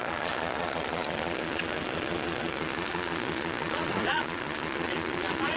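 Kubota tractor's diesel engine idling steadily.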